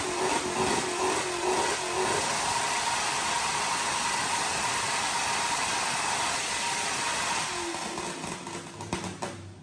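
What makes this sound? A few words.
car engine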